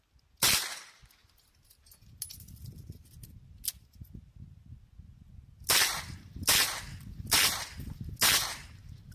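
Smith & Wesson 929 9mm revolver firing. There is a single shot about half a second in, then a steady string of five shots a little under a second apart from just past the middle.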